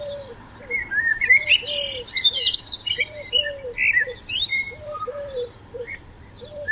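Outdoor birdsong: several birds chirping with quick high gliding notes over a lower call repeated in short groups of notes about every second and a half. The birdsong cuts off suddenly near the end.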